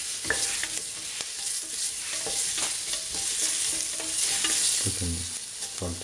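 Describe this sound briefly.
Chopped onion, bell pepper and tomato sizzling in hot oil in a metal pan while a spatula stirs them, with frequent scraping clicks against the metal and a few low knocks. The frying hiss is steady.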